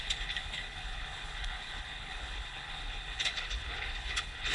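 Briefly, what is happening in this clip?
A boat's outboard motor idling steadily.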